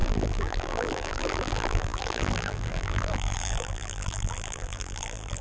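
Sea water sloshing and splashing close to the camera as someone wades through shallow water, over a steady low rumble. The swishing is busiest in the first few seconds and settles after about halfway.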